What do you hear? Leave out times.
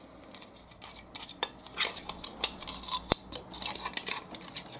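Hard plastic scraping, rattling and clicking as a hobby servo is worked into a tight cut-out in a plastic mounting block, with several sharp clicks among the scraping.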